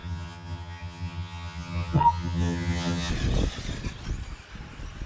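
Wind buffeting the microphone while a 1/8-scale electric RC buggy runs over the dirt track. A short beep sounds about two seconds in, and the buggy's tyre and motor noise swells over the next two seconds.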